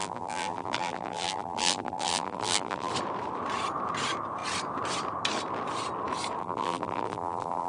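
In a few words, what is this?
sickle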